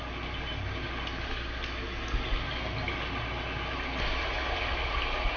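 Steady rushing noise with a low rumble underneath, starting abruptly out of silence.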